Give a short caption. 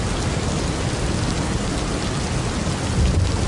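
Steady rain with low rolls of thunder.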